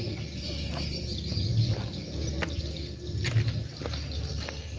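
Outdoor ambience: a steady high insect hum with a few short bird chirps, over a low rumble that swells about every two seconds.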